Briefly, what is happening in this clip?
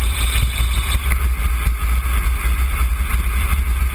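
Steady low rumble of wind buffeting the microphone during a fast bicycle descent, with the hiss of tyres on a wet road that swells now and then.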